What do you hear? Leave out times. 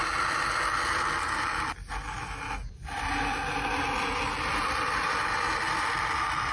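A metal-tipped pen tool scraping as it is pressed and dragged through white foam, carving grooves along a drawn outline. It is a continuous gritty scraping in long strokes, broken by a few short pauses where the tip lifts off.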